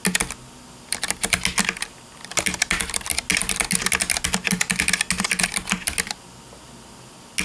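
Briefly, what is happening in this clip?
Typing on a Keychron K3 low-profile wireless mechanical keyboard with low-profile optical white switches, set on a desk mat: fast runs of keystrokes broken by short pauses.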